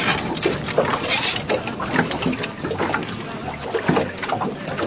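Short clicks and rattles of a hook being worked free from a boga's mouth by hand, irregular and scattered, over a steady wash of boat and river-water noise.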